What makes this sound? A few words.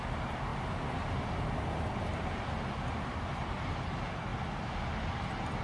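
steam locomotive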